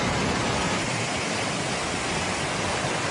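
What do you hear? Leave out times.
Rushing floodwater: a steady roar of fast-flowing muddy water surging down a town street. The sound changes abruptly several times where separate clips are spliced together.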